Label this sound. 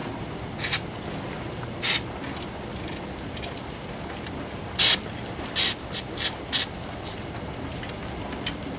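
aerosol can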